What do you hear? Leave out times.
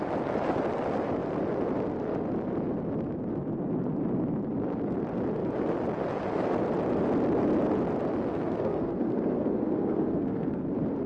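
Wind rushing over the onboard camera of a 3-metre Ka8b radio-controlled model glider in flight.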